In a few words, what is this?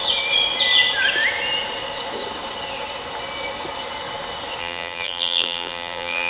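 bird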